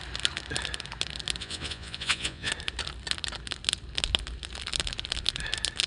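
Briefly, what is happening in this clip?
Food sizzling in a hot camp pot with a wood campfire crackling beside it.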